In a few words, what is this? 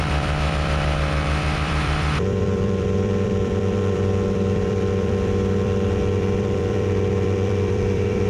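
aircraft engine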